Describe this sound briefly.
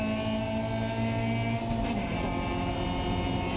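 Mazda Miata race car's four-cylinder engine, heard from inside the cockpit, accelerating at high revs with its pitch climbing steadily.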